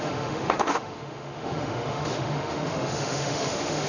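Steady fan-like hum of kitchen background noise, with a quick clatter of kitchenware just under a second in, and a higher hiss joining from about three seconds in.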